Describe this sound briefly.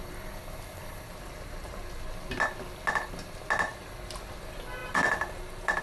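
Spoon knocking against a metal cooking pot while stirring: about eight sharp, ringing clinks, several in pairs and irregularly spaced.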